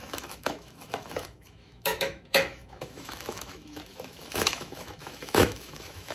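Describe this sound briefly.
Plastic poly mailer bag crinkling and rustling as it is cut with scissors and pulled open by hand. There are irregular crackles throughout.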